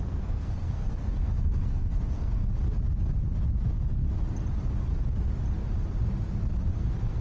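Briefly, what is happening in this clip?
Wind buffeting the microphone: a loud, steady low rumble with no distinct events.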